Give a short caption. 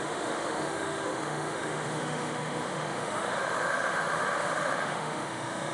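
Single-cylinder lawnmower engine running steadily while driving an alternator as a homemade generator.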